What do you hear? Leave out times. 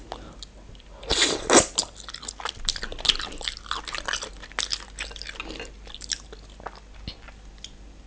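Close-miked eating of mussels in sauce: wet chewing, lip smacks and sucking, with small clicks as mussel shells are handled and pulled apart.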